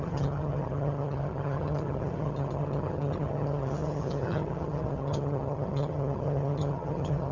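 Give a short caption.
Steady road and engine noise inside a moving car's cabin, with a low steady hum and a few faint ticks.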